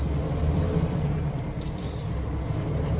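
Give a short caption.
Steady low engine and road drone heard from inside a moving vehicle's cabin, swelling and easing slightly.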